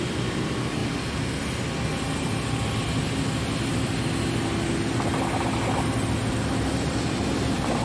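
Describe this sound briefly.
A pickup truck and the truck-mounted attenuator truck following it drive toward the microphone on a straight test track. Their engine and tyre noise grows steadily louder as they approach.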